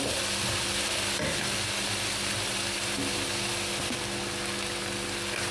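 Chopped vegetables and chicken frying with a steady sizzle in a non-stick wok, with a few soft knocks as a wooden spatula stirs them.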